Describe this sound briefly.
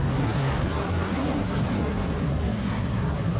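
Boat motor running at a steady speed while under way, with wind noise on the microphone and the rush of water.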